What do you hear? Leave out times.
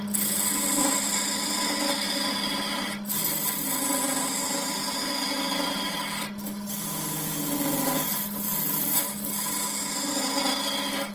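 Wood lathe motor humming steadily while sandpaper rubs against the spinning wooden vase.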